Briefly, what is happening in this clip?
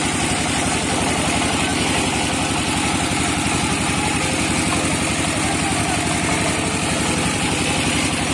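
Single-cylinder 'shallow machine' diesel engine running steadily, driving a screw-type mustard oil expeller.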